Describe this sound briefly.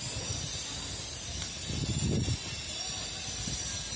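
Large twig broom sweeping a paved stone path, its bristles swishing across the paving in strokes.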